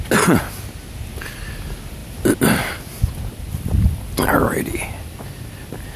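A man's short, wordless vocal sounds, three brief mutters, with a few soft footsteps on pavement.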